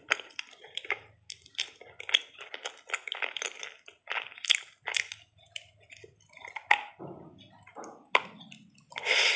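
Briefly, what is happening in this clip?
Close-up chewing and crunching of hard chunks coated in chocolate spread: a run of short crackles and wet mouth sounds.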